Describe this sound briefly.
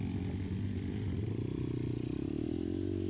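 Pitbike engine running on an off-road ride, its revs rising and falling again and again, with occasional knocks from the bike over rough ground.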